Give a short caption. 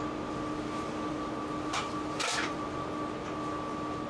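Tram interior: a steady hum of fans and electrical equipment, holding two constant tones, one low and one higher.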